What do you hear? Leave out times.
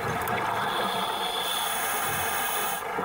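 Scuba diver breathing through a regulator underwater.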